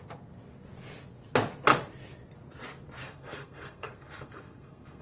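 Ceramic ramekin and small knife knocking and scraping against a plate as a bread pudding is turned out of its ramekin: two louder knocks a little under one and a half seconds in, then a run of light taps and scrapes.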